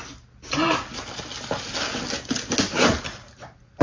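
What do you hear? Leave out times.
A small cardboard box being opened and its contents handled: scattered scraping, rustling and clicks.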